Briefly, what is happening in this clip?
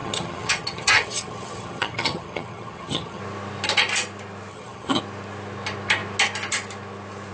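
Sharp metallic clinks and taps, some in quick clusters, from a woodturning lathe's four-jaw chuck being handled as the workpiece is taken off and the jaws are reset by hand, over a steady low hum.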